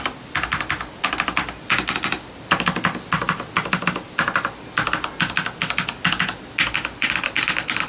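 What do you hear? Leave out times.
Fast typing on a Rosewill RK-9000V2 mechanical keyboard with linear Cherry MX Black switches.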